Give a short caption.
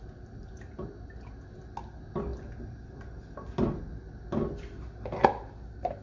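Wooden spoon tapping and scraping inside a plastic measuring cup and against a pot of liquid, with coconut milk dripping from the cup into the pot; a handful of light knocks.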